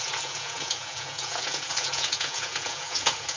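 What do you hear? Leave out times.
Poha and cauliflower vada balls deep-frying in hot oil in a kadhai: a steady sizzle with many small crackling pops.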